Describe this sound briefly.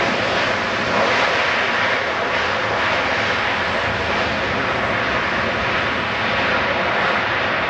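Jet engines of a Boeing 767-300 on its landing roll, a loud, steady rush of jet noise that holds for the whole stretch.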